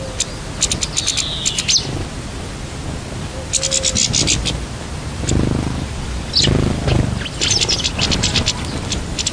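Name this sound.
songbird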